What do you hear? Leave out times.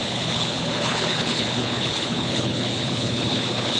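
Slovenian class 664 diesel locomotive working hard, its engine thrash heard loud and steady from the train it is hauling, with a steady high whine over the engine noise.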